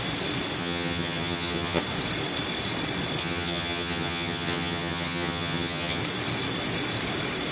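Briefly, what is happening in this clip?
Night chorus of crickets and other insects.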